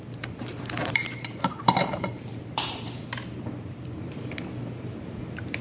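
Close-up eating sounds: a cooked crab being bitten and chewed, with scattered sharp clicks and crackles of shell over a steady low hum.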